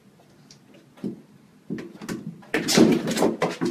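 A corgi puppy's paws and claws knocking and clicking on plastic pet steps as it climbs. A few scattered light knocks come first, then a busier, louder run in the last second and a half.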